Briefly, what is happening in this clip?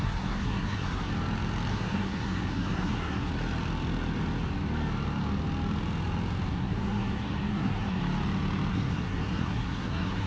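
CFMOTO CFORCE ATV engine running under way on a dirt trail, heard from the rider's seat.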